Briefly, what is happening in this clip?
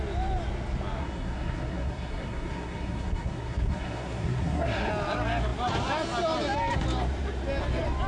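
Compact track loader's engine running steadily as it works, with a few sharp knocks along the way.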